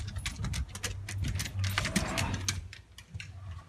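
Handling noise from a hand-held phone camera being carried while walking: an irregular run of small clicks, knocks and rustles with footsteps, over a low steady hum.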